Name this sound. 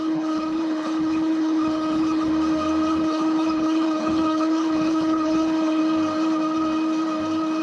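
blender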